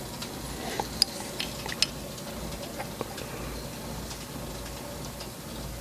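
Light metallic clicks and clinks of a bent intake tube being handled and fitted against the cylinder head of a model five-cylinder radial engine, a few sharp ticks mostly in the first half, over a steady low hum.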